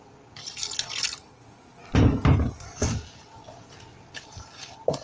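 Water poured from a jug into a stainless steel bowl of mashed potato mixture, a soft splashing hiss lasting about a second. A little after two seconds in come two sharp knocks, the loudest sounds, followed by quieter scraping as a wooden spatula works the mixture in the metal bowl.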